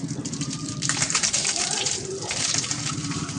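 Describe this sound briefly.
Water sloshing and splashing in a plastic tub as long wet hair is rinsed by hand.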